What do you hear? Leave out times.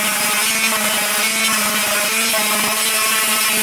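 Random orbital sander running steadily with a constant hum, its pad rubbing over a mahogany and ash surface.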